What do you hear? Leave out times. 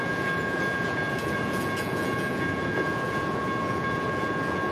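Freight train of autorack cars rolling past at speed: a steady, loud rumble and clatter of steel wheels on rail, with a continuous high-pitched wheel squeal.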